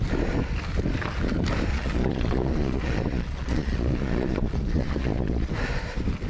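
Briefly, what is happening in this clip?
Wind buffeting the microphone of a camera on a moving mountain bike, a loud, steady rush, with occasional sharp rattles from the bike on a rough trail.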